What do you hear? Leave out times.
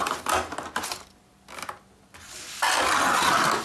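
Unboxing handling noise: cardboard packaging and a plastic tray being handled, and plastic wrapping crinkling, in irregular clicks and rustles.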